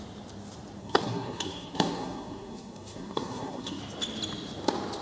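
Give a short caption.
Tennis ball struck by rackets in a rally on an indoor hard court.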